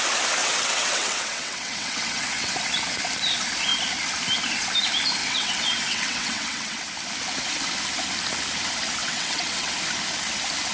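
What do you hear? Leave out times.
Steady rush of water running through a beaver dam of piled sticks.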